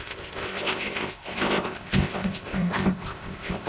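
A vent tube being pushed and worked into a hole broken through a stone wall. It scrapes and grates irregularly against the stone and loose rubble.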